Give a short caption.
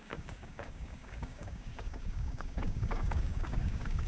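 Mountain bike rolling down a rough dirt trail, the frame and drivetrain rattling with sharp clicks and knocks.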